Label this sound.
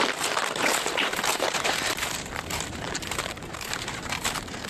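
footsteps in snow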